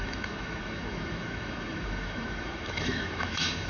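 Tarot cards handled and laid down on a cloth-covered table: faint card rustling with a couple of light clicks, then one sharp snap of a card about three and a half seconds in.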